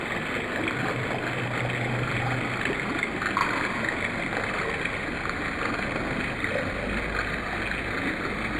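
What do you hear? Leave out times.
Fountain water splashing and trickling steadily into a stone basin from small jets.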